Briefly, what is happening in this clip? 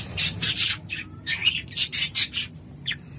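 Budgerigar chick scratching and rustling in the nest box's wood-shaving bedding, a quick run of dry scratchy rustles.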